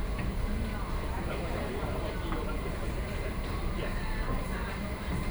Sanmin Senior High School Station - walking out of the station
walking out of the station, Binaural recordings, Sony PCM D50 + Soundman OKM II
New Taipei City, Taiwan